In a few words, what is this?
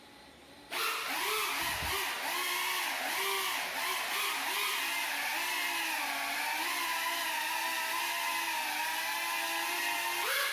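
drone motors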